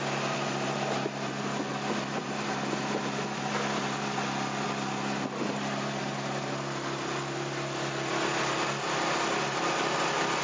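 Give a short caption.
Honda CBR600RR's 599 cc inline-four idling steadily just after start-up.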